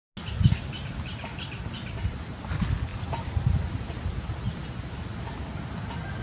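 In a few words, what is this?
wind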